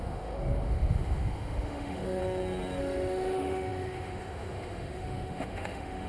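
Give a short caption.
Electric motor and propeller of an RC flying wing buzzing overhead, its pitch rising and falling as the throttle and distance change.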